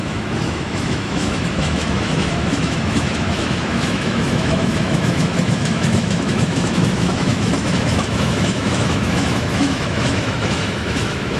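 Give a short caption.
Wagons of a long mixed freight train rolling slowly past: a steady rumble of steel wheels on the rails, with wheels clicking over the rail joints.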